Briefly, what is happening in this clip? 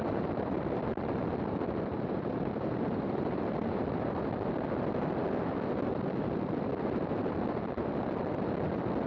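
Aircraft in flight: a steady, unbroken rush of wind and engine noise on the microphone.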